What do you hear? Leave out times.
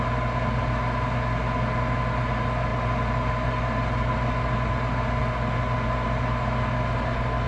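Gas furnace inducer motor running with a steady hum while the hot surface igniter heats.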